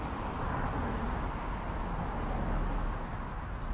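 Street traffic going by: a steady noise of tyres and engines that swells in the middle and eases off, with a faint high whine near the end.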